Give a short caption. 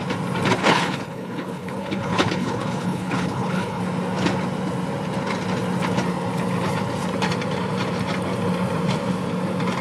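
Hyundai 220-class crawler excavator's diesel engine running steadily under load while its bucket scrapes and knocks against rock and earth on a cut face.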